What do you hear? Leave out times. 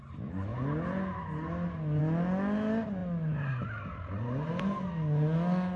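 Opel Kadett GSI's four-cylinder engine revving hard as the car is driven through a slalom course.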